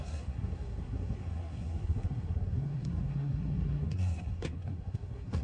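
Steady road-traffic rumble, with one vehicle's engine growing louder for about a second and a half past the middle. A few sharp clicks come from a spoon knocking against the spice jars and steel tins.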